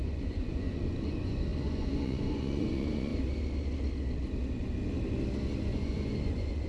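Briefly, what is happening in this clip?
Adventure motorcycle engine running while under way, its note rising and falling with the throttle over a heavy, steady low rumble.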